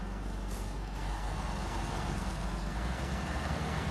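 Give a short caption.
Engine of a heavy three-axle truck loaded with acacia logs, running as it comes down a muddy track and passes close, growing louder as it nears.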